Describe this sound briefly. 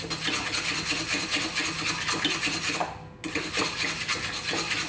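Chopsticks scraping around the bottom of a stainless steel pot as a milk-and-flour ice cream base is stirred over low heat to thicken it. The rasping is continuous, broken by about six brief pauses.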